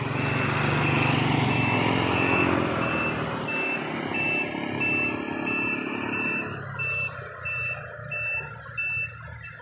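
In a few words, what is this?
reversing beeper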